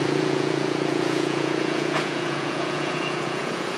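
A steady engine drone, easing off slightly after about two seconds, with a single sharp click partway through.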